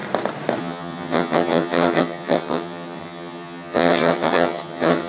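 Aerial fireworks going off: a quick series of sharp bangs and cracks from bursting shells and crackling stars. They come in two clusters with a lull of about a second and a half between.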